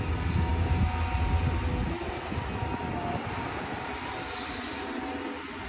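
Caterpillar hydraulic excavator working: its diesel engine runs under load with a steady higher whine over the rumble as it swings its boom. The rumble is loudest in the first two seconds, then settles to a steady run.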